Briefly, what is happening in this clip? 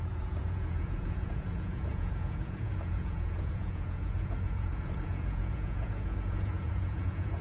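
Low rumble of a car heard from inside the cabin as it drives through a flooded street.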